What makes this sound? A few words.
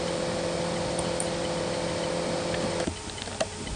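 hum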